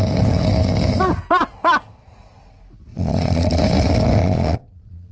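A dog snoring: two long snores of about a second and a half each, with a few short, high, squeaky sounds between them and again near the end.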